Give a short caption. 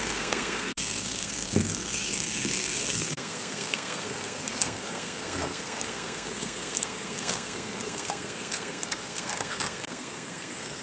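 Water gushing in a steady stream out of an open bamboo pipe and splashing onto the grassy ground.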